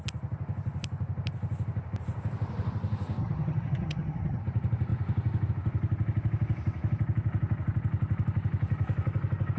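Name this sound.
motorcycle engine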